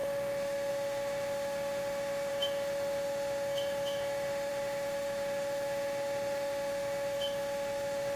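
2012 Haas OL-1 CNC lathe running, giving a steady high-pitched whine that holds one pitch. A few short faint chirps sound over it at irregular intervals.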